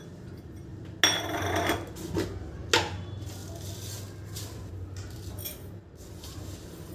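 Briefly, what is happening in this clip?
Kitchen handling noises: a plastic jar, its lids and a small steel bowl knocked and set down on the counter.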